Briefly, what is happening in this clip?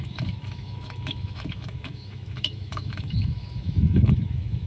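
Light water dripping and splashing.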